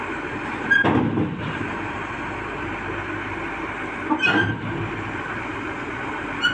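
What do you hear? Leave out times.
Tata Hitachi crawler excavator's diesel engine running steadily as it tracks up onto a steel lowbed trailer.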